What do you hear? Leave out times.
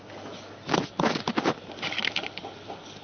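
Scattered handling noises: light knocks, taps and rustles as the small plastic toy figures, their cardboard box and the recording device are handled.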